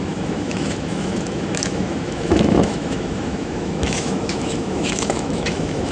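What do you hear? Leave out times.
Paper sticker roll being handled and unrolled.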